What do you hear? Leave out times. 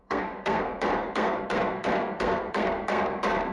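Hammer blows on something hard, each with a short ringing note: a few scattered strikes.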